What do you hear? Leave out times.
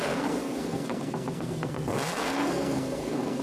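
Car engine revving hard again and again, its pitch rising and falling.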